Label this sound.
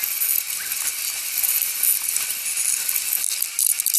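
sandpaper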